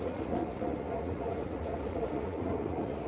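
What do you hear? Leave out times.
Tram running, heard from inside the passenger cabin.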